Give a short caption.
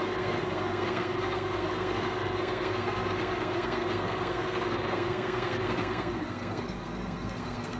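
Holbrook T13 lathe headstock running at its 600 rpm top speed through the friction drive clutch: a steady mechanical hum with a whine.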